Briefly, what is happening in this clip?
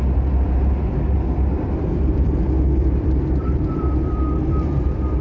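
Steady low rumble of road and engine noise heard from inside a moving car, with a faint high whine that comes and goes.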